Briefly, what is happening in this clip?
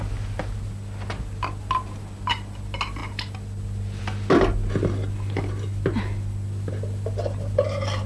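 Light clinks and knocks of dishes and kitchen utensils being handled.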